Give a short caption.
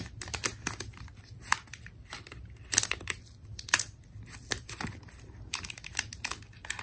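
Thin clear plastic sleeve crinkling and crackling as it is handled and wrapped around a Zippo lighter. It makes irregular small crackles.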